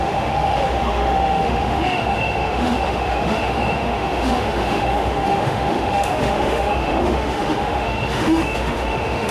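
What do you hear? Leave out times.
Ride noise of a MARTA rail car in motion, heard from inside the car: a steady rumble of wheels on rail with a steady whine and a few faint clicks.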